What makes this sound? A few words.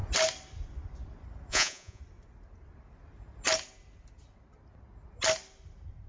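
airsoft rifle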